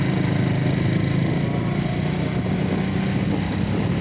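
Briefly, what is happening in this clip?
Motorcycle engine running steadily while riding.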